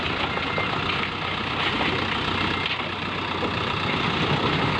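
Diesel dump truck's engine running steadily at low speed as the loaded truck creeps over a heap of sand and gravel, flattening it.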